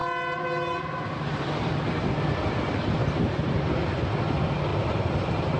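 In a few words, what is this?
diesel train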